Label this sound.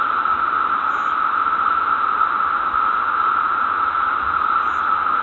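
hiss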